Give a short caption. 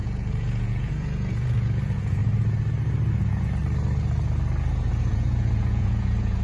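Toro Grand Stand stand-on mower's engine running steadily while mowing.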